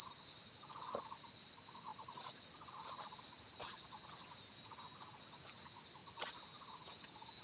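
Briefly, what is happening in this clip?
Steady, unbroken high-pitched drone of insects in the forest, with footsteps crunching on leaf litter as scattered clicks beneath it.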